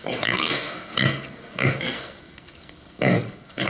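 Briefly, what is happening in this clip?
A pig grunting over and over.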